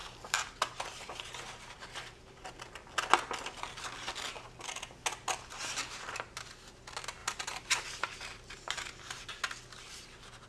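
Small scissors snipping around an oval in a sheet of craft paper: quiet, short cuts at irregular intervals, with the paper rustling as it is turned.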